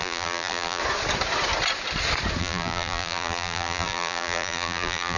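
Horse-drawn riding cultivator pulled by a team of draft horses through corn rows: a steady scraping, rustling noise with a few scattered sharp clicks.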